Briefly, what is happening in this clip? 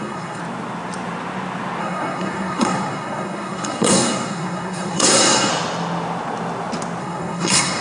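Bolt cutters snipping wire: a series of sharp metallic snaps, small clicks early on and louder ones later.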